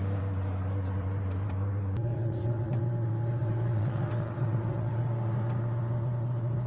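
Cheap Chinese VEVOR diesel parking heater running during start-up, its blower fan and burner giving a steady hum with a rush of air. The hum steps up in pitch about two seconds in and gets louder about six and a half seconds in as the heater ramps up and warms.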